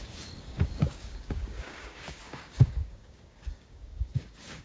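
Dull knocks of clay bricks being handled and set down in place on earth and on each other, half a dozen irregular thuds, the loudest about two and a half seconds in.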